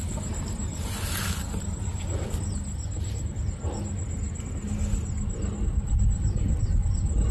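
A high-pitched insect trill running steadily, with a low rumble underneath that grows louder near the end.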